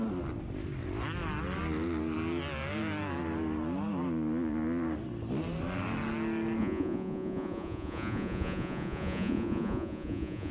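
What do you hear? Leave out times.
Motocross bike engine heard close up from the bike itself, revving up and dropping back again and again as the throttle is opened and closed through corners and jumps.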